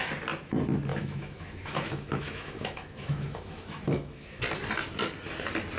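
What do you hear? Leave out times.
Cardboard mailer box being folded and closed by hand: a string of sharp clicks, taps and knocks as the flaps are creased, tucked in and pressed shut.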